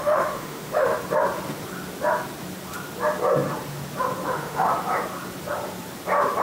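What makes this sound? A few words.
animal calls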